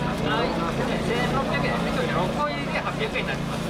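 Crowd chatter from many people over a steady low motor hum.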